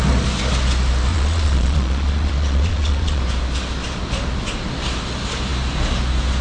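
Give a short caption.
Garaventa six-seat chairlift running, heard from the chair: a steady low mechanical rumble with a faint hum.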